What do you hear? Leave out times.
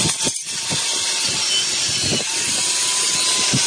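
Liquid poured in a steady stream onto a metal sprocket sitting in a plastic pan: a steady splashing hiss that slowly grows.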